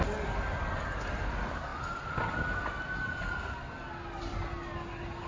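Several emergency-vehicle sirens wailing over one another, each slowly rising and falling in pitch. A loud low rumble cuts off just after the start, and a steady low tone sounds for about two seconds midway.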